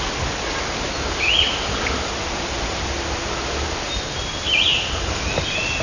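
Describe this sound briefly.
Songbird singing.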